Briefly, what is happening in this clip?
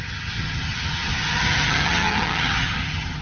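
A vehicle passing by.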